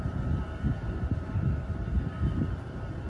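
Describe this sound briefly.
Open-sided electric shuttle tram riding along: low rumble and buffeting of the ride, with a steady whine from the drive that sags slightly in pitch.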